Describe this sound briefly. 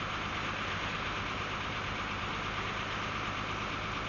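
A bus's rear-mounted diesel engine idling steadily with its engine bay open.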